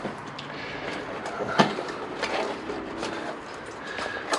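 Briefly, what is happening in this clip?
Hands working plastic wiring connectors apart under a motorcycle's plastic tail unit: a string of small clicks and rattles as the indicator plugs are unplugged.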